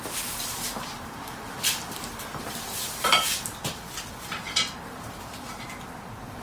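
A few light clinks and knocks of small objects being handled, three or four in all, the loudest one about three seconds in with a brief ringing tone; quiet room tone between them.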